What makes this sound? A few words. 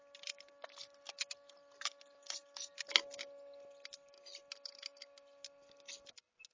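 clicks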